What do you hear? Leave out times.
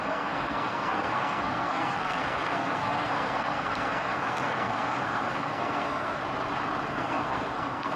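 Kominato Railway KiHa 200 diesel railcar running past.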